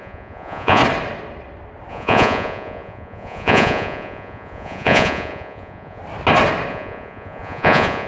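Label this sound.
pile driver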